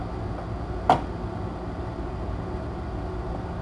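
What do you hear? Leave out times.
Steady low background hum and rumble.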